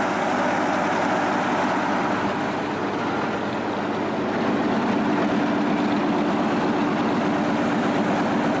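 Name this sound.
grader engine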